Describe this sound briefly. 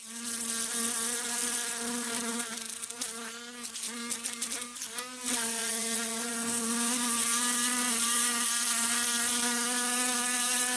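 Recorded housefly buzzing effect.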